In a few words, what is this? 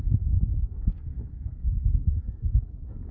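wind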